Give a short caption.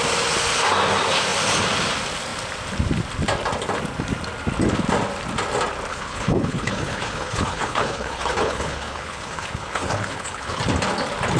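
Earth and stones sliding and tumbling out of the raised steel tipper body of a Mercedes-Benz Actros dump truck: a steady rushing with many small knocks of rocks, over the truck's diesel engine running.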